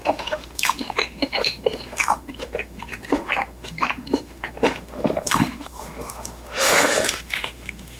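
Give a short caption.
Close-miked chewing and crunching of a toasted bread sandwich filled with egg and shredded cabbage: a steady run of small crunches and wet mouth clicks, with a few longer, louder crunching bites.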